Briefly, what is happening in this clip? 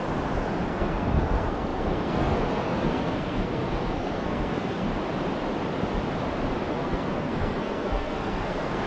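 Ocean surf breaking and washing up a sandy beach, a steady rush, with wind buffeting the microphone in low rumbles.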